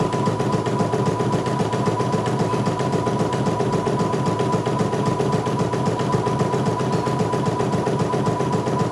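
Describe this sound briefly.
CNY E900 portable embroidery machine stitching steadily, its needle running at a fast, even rate with a constant tone through it as the hoop moves the fabric.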